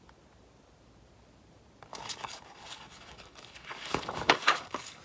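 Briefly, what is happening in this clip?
The page of a large hardcover picture book being turned.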